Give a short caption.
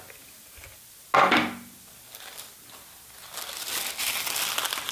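Hands unpacking a cardboard gift box.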